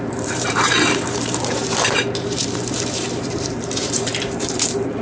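Flaky croissant being pulled apart by hand: faint, soft crackles and rustles of the pastry, the most noticeable about one and a half seconds in, over a low steady hum.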